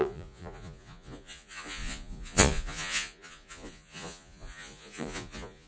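Staffordshire bull terrier rummaging for the post at the front door: scuffling and rustling in short bursts, with one sharp knock about two and a half seconds in.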